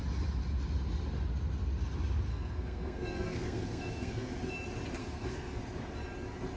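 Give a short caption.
Freight train's covered hopper cars rolling past close by, wheels rumbling on the rails, with steady ringing tones joining in the later part.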